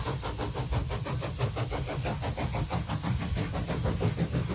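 A steady, machine-like rumble, like a running engine, with a fast, even pulse at a constant level.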